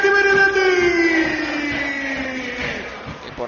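Football television commentator's drawn-out goal cry, one long held note that sinks in pitch over its last two seconds and fades out shortly before the end.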